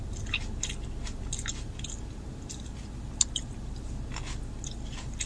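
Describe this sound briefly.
A person chewing and biting into green grapes close to the microphone: many short, irregular wet clicks from the mouth, over a steady low hum inside a car.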